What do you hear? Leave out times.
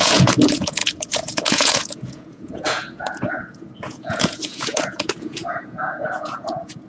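A silver foil trading-card pack being torn open and its wrapper crinkled.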